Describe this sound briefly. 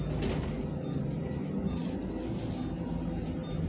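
An airport apron bus's engine running steadily while the bus drives, heard from inside the cabin: a low, even hum over road rumble.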